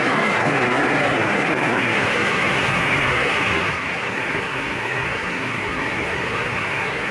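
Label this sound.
river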